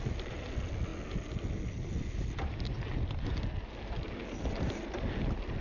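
Riding noise from a mountain bike on a dirt trail: wind buffeting the camera's microphone over the rumble and rattle of the bike rolling over the ground, with a couple of sharp knocks about two and a half seconds in and near the end.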